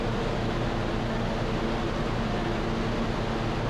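Loud, steady roar of subway station noise with a faint low hum under it.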